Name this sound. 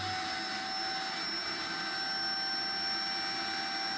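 vacuum cleaner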